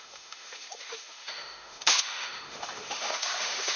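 A single shotgun shot about two seconds in, a sharp crack with a short tail, fired at a flying duck.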